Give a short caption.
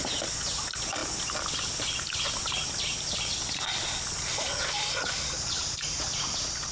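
Close, wet chewing and lip-smacking of someone eating boiled chicken thigh, many short irregular smacks and clicks over a steady high background hiss.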